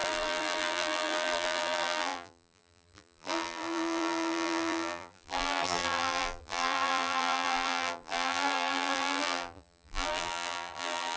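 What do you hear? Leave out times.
12-volt electric winches, rated 2000 lb, driving a home-built sawmill log turner and clamp. They run in about a dozen short bursts with brief pauses between, each a steady motor whine whose pitch shifts and sometimes sinks as the load changes.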